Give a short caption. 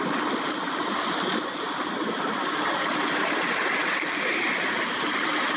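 Steady rushing outdoor background noise, like wind or distant water, with a faint steady hum.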